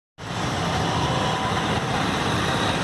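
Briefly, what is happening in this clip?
Silence.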